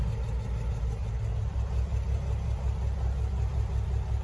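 A Cummins diesel in a 1981 Peterbilt 359 idling steadily while still cold, heard from inside the cab.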